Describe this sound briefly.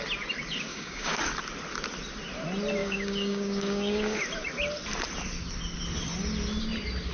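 Small birds chirping throughout.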